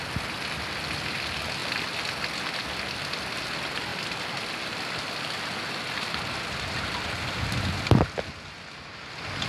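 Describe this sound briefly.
Steady rain falling on leaves and a corrugated roof, an even hiss throughout.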